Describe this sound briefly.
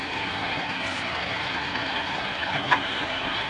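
Tractor engine running steadily near idle.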